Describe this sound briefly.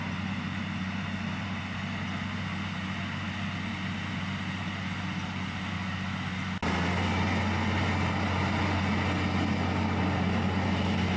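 Large farm tractor's diesel engine running steadily with a deep hum as it pulls a steel drag across loose clay.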